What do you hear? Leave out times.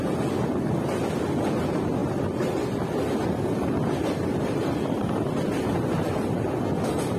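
Passenger train running across a steel truss bridge, heard from an open door or window: a steady, loud rumble of wheels on rails with a few faint irregular clicks. Wind buffets the microphone throughout.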